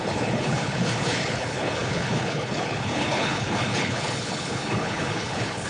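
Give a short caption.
Subway train running with a steady low rumble.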